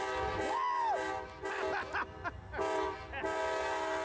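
Amtrak diesel locomotive's multi-chime air horn sounding a chord in three blasts, the last the longest.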